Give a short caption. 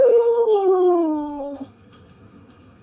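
Siberian husky giving one long 'awoo' howl.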